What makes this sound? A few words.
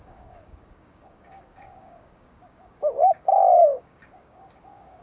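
dove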